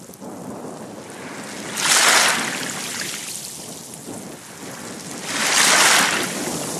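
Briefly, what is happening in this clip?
Small waves lapping at the shoreline of a calm bay over a steady low rush of water.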